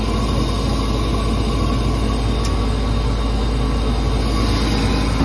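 Trane XR80 gas furnace in its startup sequence before the burners light: a steady motor hum from the draft inducer, with a single sharp click about halfway through.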